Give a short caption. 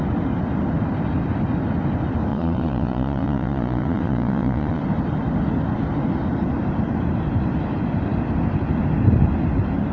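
Wide curtain waterfall pouring into a river pool: a steady, deep rush of falling water.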